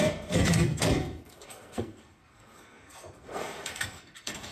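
Several quick knocks and bumps in the first second or so, then quieter rustling and shuffling.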